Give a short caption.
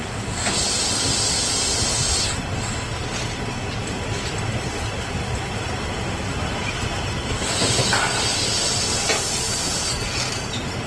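Passenger train carriages rolling over a timber trestle bridge on a curve, the wheels running close by with a steady rumble and an occasional clack. The wheels squeal.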